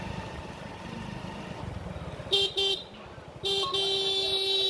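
Motorcycle engine running at riding speed with a low, steady rumble, and a horn honking: two short beeps about two and a half seconds in, then a long steady blast about a second later.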